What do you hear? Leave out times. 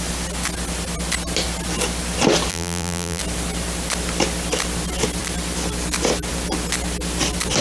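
A cardboard box being opened with a utility knife and handled, with scattered sharp clicks and scrapes.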